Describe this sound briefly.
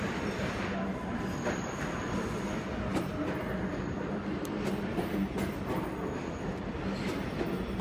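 R142A subway train pulling into the station: a loud, steady rumble of steel wheels on rail with light clicking from the rail joints.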